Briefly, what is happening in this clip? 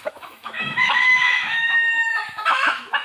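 Sharp knocks and clicks.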